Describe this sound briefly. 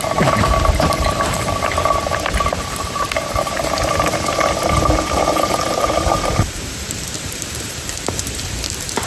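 Water boiling in a small black camp kettle on a Coleman canister stove, with a steady singing tone over the bubbling and a few light clicks.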